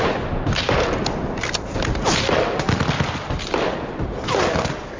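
Battle gunfire: scattered shots at irregular spacing, roughly two a second, over continuous background noise.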